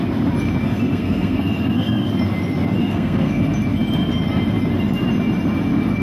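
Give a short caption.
Children's school drum band playing without a break, with dense, continuous drumming. Short high held notes sound over it at intervals.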